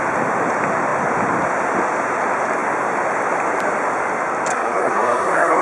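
Steady rushing outdoor city noise, distant traffic and wind blowing on the microphone, with no distinct events.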